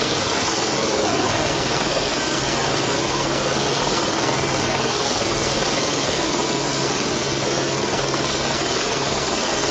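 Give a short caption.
Rescue helicopter hovering low overhead: a loud, steady noise of rotor and turbine engine.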